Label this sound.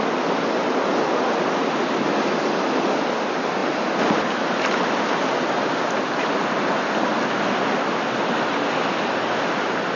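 river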